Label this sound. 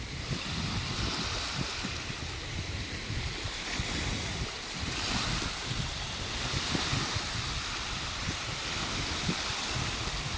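ocean waves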